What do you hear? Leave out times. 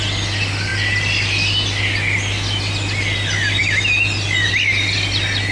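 Many birds chirping and singing at once, a dense chorus of short high calls that swells and eases throughout, over a steady low hum.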